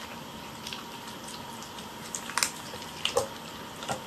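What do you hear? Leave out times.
Kittens eating from food bowls: a run of small irregular clicks and smacks from chewing and licking, with a few louder clicks, over a faint steady hum.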